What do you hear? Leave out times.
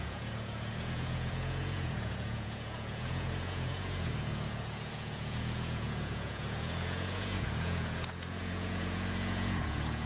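Audi R8 engine running at low speed as the car reverses and manoeuvres out of a tight parking space.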